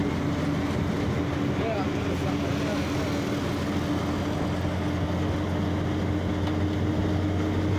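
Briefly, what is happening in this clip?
Motorcycle engine running steadily while riding at a constant speed: a continuous low hum, its note shifting only slightly now and then.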